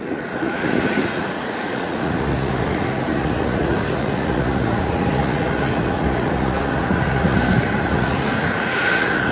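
Jet engines of a Boeing 747-400 at takeoff thrust on its takeoff roll: a steady, distant roar with a high whine. It fades in at the very start.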